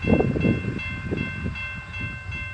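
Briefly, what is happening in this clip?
Approaching BNSF diesel freight locomotives: a low engine rumble that grows steadily louder.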